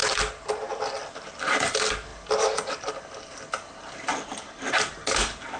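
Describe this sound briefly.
Tech Deck fingerboard popping and landing on a wooden desk during ollie and kickflip tricks: sharp plastic clacks at irregular intervals.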